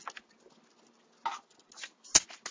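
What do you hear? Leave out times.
A socket wrench and hand tools working a rusted nut on a power-steering pipe bracket: rapid scratchy clicking.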